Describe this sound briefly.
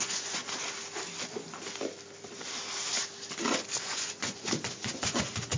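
Irregular clicks, rustles and light knocks of plastic-gloved hands working close to the microphone.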